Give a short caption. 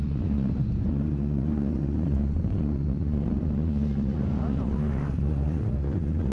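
ATV engines running and revving in thick mud, a loud low engine sound that rises and falls in pitch as the riders work the throttle.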